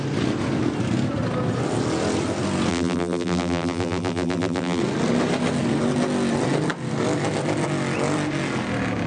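Motorcycle engines running as a line of bikes rolls slowly past at low speed, their pitch rising and falling as riders blip the throttle.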